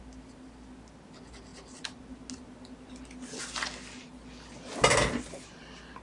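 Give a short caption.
Black felt-tip ink pen scratching across a paper sketch cover in short strokes.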